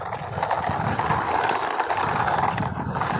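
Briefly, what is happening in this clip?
A person making a continuous vehicle engine noise with the mouth, a steady drone for a pushed toy truck, breaking off briefly a few times.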